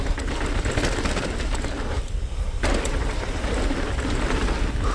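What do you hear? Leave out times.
Mountain bike riding downhill at speed: tyres rumbling and crunching over rock and dirt, with many sharp clatters as the bike hits bumps, and heavy wind rumble on the microphone.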